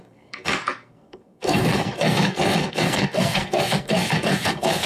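Cuisinart 14-cup food processor pulsing its chopping blade through tomatoes and cilantro. It starts about one and a half seconds in as a fast rhythmic chopping and whirring, with several strokes a second.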